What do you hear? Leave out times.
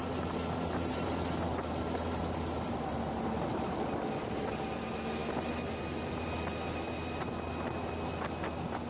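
Go-kart's small engine running steadily at cruising speed, heard close up with loud road and wind noise.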